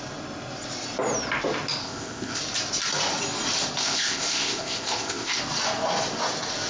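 A sharp knock about half a second in, then a silicone pastry brush spreading olive oil over a round aluminium baking tray: an irregular run of light scrapes and clicks against the metal.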